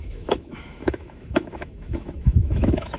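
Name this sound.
handling noise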